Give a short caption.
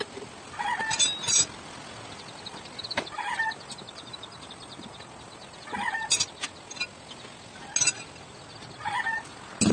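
Sharp metal clicks and clinks from hand tools and parts on a BMX bike being assembled, about six of them and the loudest sounds here.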